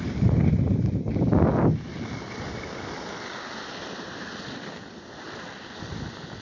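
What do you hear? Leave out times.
Wind rushing over the microphone of a phone carried by a moving skier.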